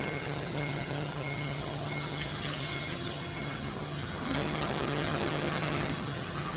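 Toyota Geneo forklift running as it backs away, its reversing alarm giving short, evenly spaced beeps that stop about three seconds in. Its engine then revs up briefly near the middle.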